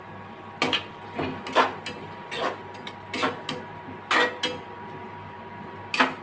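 A steel spatula scraping and knocking against a metal kadai while shredded cabbage and tomato are stir-fried, with irregular clanks one or two times a second.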